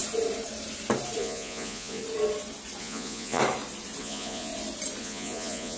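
A steel kitchen knife cutting on a bare wooden bench, giving two sharp knocks, the second louder, about two and a half seconds apart.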